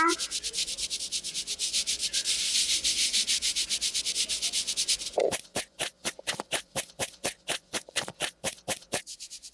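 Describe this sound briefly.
Rhythmic scratchy rubbing strokes.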